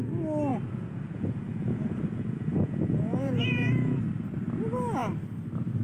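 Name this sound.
cat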